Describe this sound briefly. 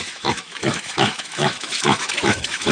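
A pig squealing in distress while two dogs bite and hold it: repeated long, shrill, loud squeals.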